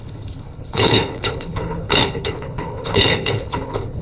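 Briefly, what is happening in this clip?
Glass marbles set one by one into a carved wooden marble-run track, each landing with a sharp click against the wood and the other marbles.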